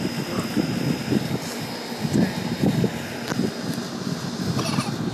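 Outdoor central air-conditioning condenser unit running, a steady mechanical whir with a thin high whine, and a single sharp click about three seconds in.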